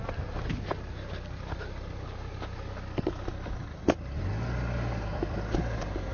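Car engine running at a distance with a steady low hum, revving up about four seconds in and holding the higher pitch. Scattered sharp clicks and knocks are mixed in.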